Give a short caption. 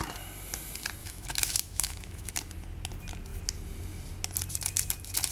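Foil trading-card booster pack crinkling in the hands and being snipped open across the top with scissors: irregular crackling and rustling throughout, with one dull thump late on.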